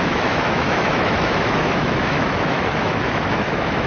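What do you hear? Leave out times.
Steady rush of wind over the microphone of a camera riding on a moving motorcycle, with road noise mixed in and no clear engine note.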